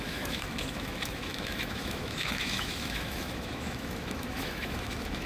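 Wind rushing over the microphone of a bicycle being ridden at moderate speed on a rough road, with tyre noise and scattered light clicks and rattles.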